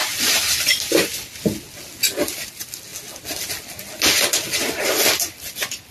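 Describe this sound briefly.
Plastic bubble wrap being handled and pulled off a wrapped bag, crinkling and rustling with irregular crackles.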